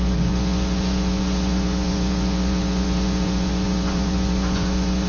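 Steady electrical mains hum with a stack of overtones, with a brief low thump about a third of half a second in.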